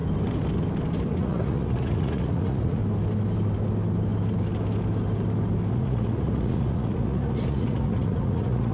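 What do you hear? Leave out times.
LAZ-695N bus's petrol V8 engine running under way, heard inside the cabin with road and body rattle noise.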